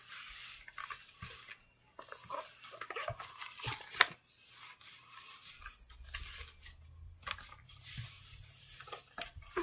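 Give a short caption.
Irregular rustling, scraping and light knocks from plush toys and hands being moved about on a carpet.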